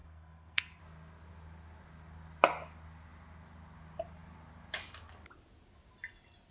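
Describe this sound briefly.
Water dripping and splashing.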